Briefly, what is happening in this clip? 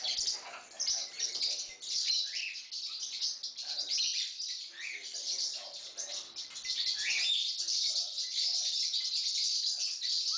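Pet parrots chirping and twittering continuously, a dense high-pitched chatter with short sliding calls mixed in.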